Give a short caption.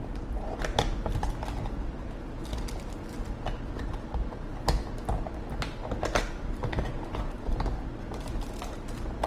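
Hands working open the plastic wrap and cardboard lid of a sealed trading-card box: irregular scratching, scraping and small clicks.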